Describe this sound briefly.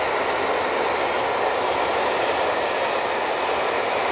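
A freight train of bogie tank wagons rolls past at speed, a loud steady rumble and rattle of wheels on rail.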